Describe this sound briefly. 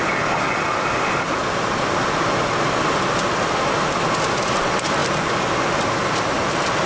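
Steady cockpit noise of a Boeing 737-300 in flight, from airflow and engines.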